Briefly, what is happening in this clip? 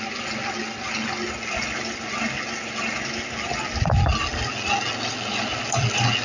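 3D-printed Panama gear-driven ceiling fan running, a steady whir with the noise of its plastic gear teeth meshing.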